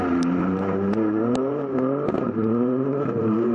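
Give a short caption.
Rally cars taken hard through a tight corner one after another, a Mitsubishi Lancer Evolution among them: engines revving up and falling away through gear changes, over and over. The sound cuts abruptly from one car to the next several times.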